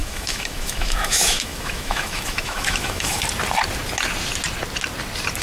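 Wooden chopsticks clicking and scraping against a metal camping cup as the last rice and sauce are scooped out and eaten. The clicks come irregularly, several a second, with a longer scrape about a second in.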